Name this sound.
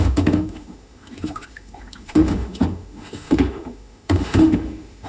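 sink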